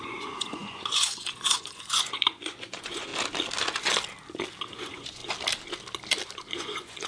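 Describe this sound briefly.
Close-up eating sounds: two people biting and chewing French fries and a crispy fried chicken sandwich, with frequent irregular crunches and wet chewing.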